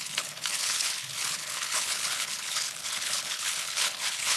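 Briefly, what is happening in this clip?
Clear disposable plastic gloves crinkling and rustling while hands lay fillings on seaweed and rice and roll and press a gimbap on a plastic rolling mat, with a couple of brief pauses.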